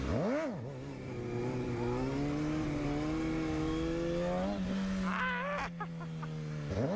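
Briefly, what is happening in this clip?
Motorcycle engine of a stunt sportbike held at steady high revs for long stretches while the rider balances it in a wheelie, the pitch drifting slowly up and down. A few quick rev blips come between the long holds.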